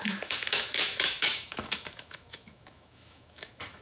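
Sticker label being picked at and peeled off, a stubborn label that does not come away easily: a quick run of sharp, crackly ticks for about two seconds, then only a few faint handling ticks.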